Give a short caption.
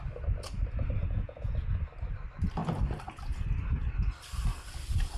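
Water sloshing and splashing as hands wash sweet potato leaves in an aluminium pot.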